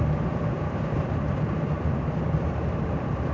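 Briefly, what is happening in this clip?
Steady drone inside the cabin of a 1985 Cadillac Cimarron cruising at an even speed: engine hum mixed with tyre and road noise, with no change in pace.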